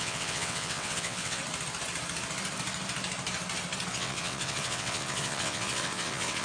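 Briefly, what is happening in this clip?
Rice-husk grinding machine driven by a 6.5 hp petrol engine, running steadily under load while it mills husks into fine bran. There is a steady engine drone, with an even rushing noise from the milling chamber over it.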